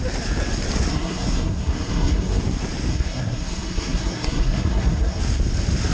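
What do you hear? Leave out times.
Wind buffeting the microphone of a camera on a Hobie 20 catamaran sailing fast, with water rushing along the hulls.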